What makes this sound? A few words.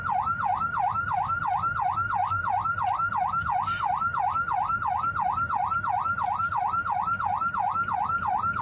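siren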